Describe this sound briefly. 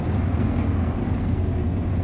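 Diesel engine of an Ena Transport coach running steadily at speed, with road noise, heard from inside the driver's cab.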